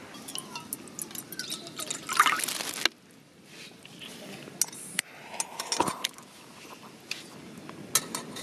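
Water being poured into a Snow Peak Sierra cup, rising in pitch as the cup fills, cut off suddenly about three seconds in. Light metallic clinks and taps follow as the cup and the solid-fuel burner are handled.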